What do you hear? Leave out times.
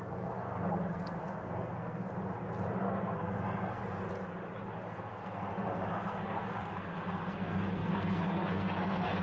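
Four Supermarine Spitfires' Rolls-Royce Merlin V12 piston engines droning in a formation flypast.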